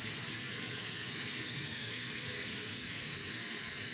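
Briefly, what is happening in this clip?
Kaeser ASD 50 oil-injected rotary screw air compressor running on load at about 8 bar: a steady machine noise with a strong high hiss.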